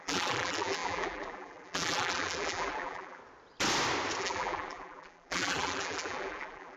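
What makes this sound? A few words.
shotgun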